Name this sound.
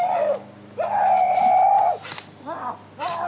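human voice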